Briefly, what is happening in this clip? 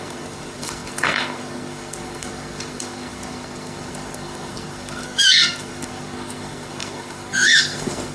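Cockatiel calling.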